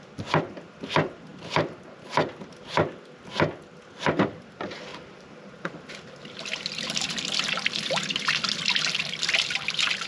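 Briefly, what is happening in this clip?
Chef's knife chopping a cucumber on a wooden cutting board.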